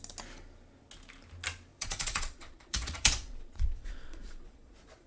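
Typing on a computer keyboard: several quick runs of key clicks with short pauses between them, over a low steady hum.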